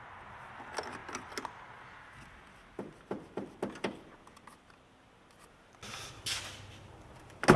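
Clinks and rattles of a hand wrench on metal battery hardware as a dead car battery is unbolted, then a rustle and a loud knock near the end as the heavy battery is lifted out of its tray.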